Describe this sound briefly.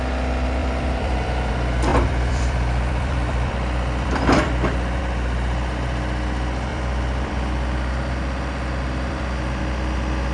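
Yanmar VIO80 midi excavator's diesel engine idling steadily, with a couple of sharp clicks.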